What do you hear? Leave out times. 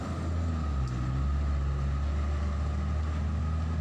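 Diesel engine of a heavy tractor-trailer loaded with concrete beams, running at low revs with a steady deep hum.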